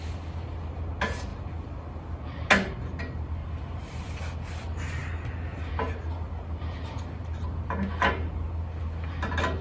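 Scattered light clicks and knocks of parts being handled as caps are pushed onto the ends of a portable gas grill's steel wheel-axle rod, the sharpest knock about three seconds in, over a steady low hum.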